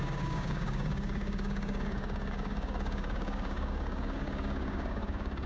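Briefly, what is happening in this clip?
Helicopter passing overhead.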